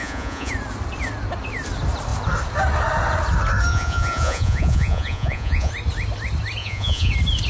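Chickens clucking and squawking in alarm as a dog runs at them: short falling calls early on, a harsher squawk in the middle, then a quick run of short calls near the end. A low rumble runs underneath.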